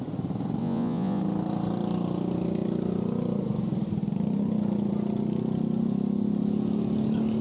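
An engine running close by with a steady hum. Its pitch rises and it gets louder about half a second in, holds, then eases near the end.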